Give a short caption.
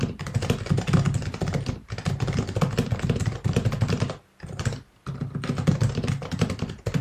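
Fast touch-typing on a stock HHKB Hybrid Type S keyboard, its silenced Topre capacitive switches giving a dense, steady stream of muted keystrokes. The typing breaks off for a few brief pauses along the way.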